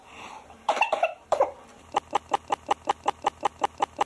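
A person coughing twice, then a fast, even run of short clicks, about five a second.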